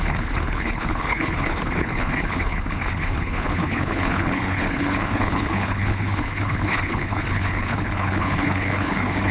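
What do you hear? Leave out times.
Single-cylinder four-stroke Briggs & Stratton kart engine running at racing speed, heard from on board with wind rushing over the microphone.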